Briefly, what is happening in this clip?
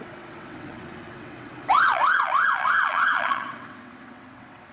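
Police patrol car siren sounding a short burst of about five quick rising-and-falling yelps, over a steady vehicle noise, as the car pulls away.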